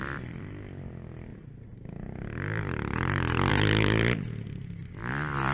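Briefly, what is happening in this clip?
250cc four-stroke dirt bike engine. It first runs steadily under the wind noise of a bike-mounted camera.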